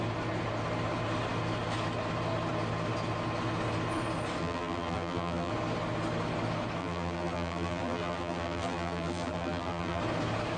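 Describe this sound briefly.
Diesel locomotive engine idling with a steady, even drone.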